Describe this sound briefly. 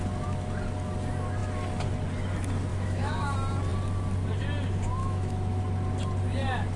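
Bus engine running with a steady low drone and road noise, heard from inside the cabin as it drives.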